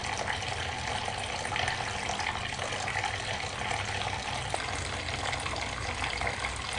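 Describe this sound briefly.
Tabletop waterfall fountain running: thin streams of water falling from its top ledge into a shallow basin, a steady splashing trickle.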